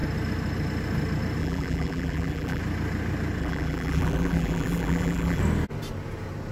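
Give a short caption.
A JCB hydraulic excavator's diesel engine running steadily, heard from inside the cab.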